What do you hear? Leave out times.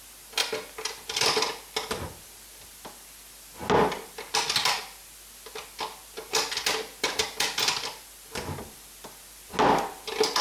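Wooden drawers and cupboard doors of a painted wooden cabinet being opened and shut again and again: drawers sliding in and out and doors closing, a long series of short wooden knocks and rubs with brief pauses between.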